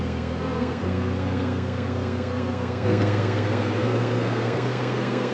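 A swarm of honeybees buzzing close up, a steady hum of many wings whose pitch shifts a few times as bees fly near.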